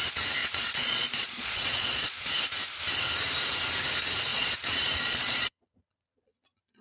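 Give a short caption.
Stick welding crackling in short runs.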